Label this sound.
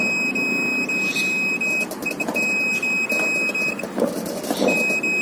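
satellite finder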